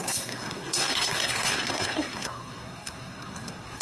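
Live blue crabs and ice cubes knocking and clinking against a metal pot of ice water as a utensil stirs through them: scattered sharp clicks, with a quick cluster of clinks near the end.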